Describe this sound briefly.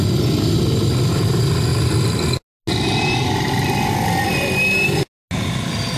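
Street ambience: a steady rumble of road traffic with voices in the background.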